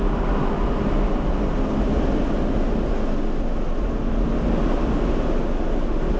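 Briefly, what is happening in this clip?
Toyota GT86's flat-four engine pulling hard.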